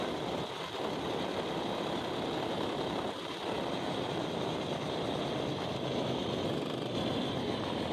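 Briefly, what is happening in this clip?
Small mini bike engine, about 80 cc, running under way as the bike is ridden, its pitch rising and falling a little with the throttle.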